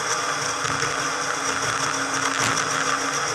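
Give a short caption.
Motorboat engine and water noise under way, sped up fourfold so that it comes out as a steady, high, blender-like whir.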